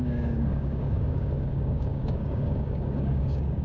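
Lorry cab interior while driving: the truck's engine and road noise make a steady low drone.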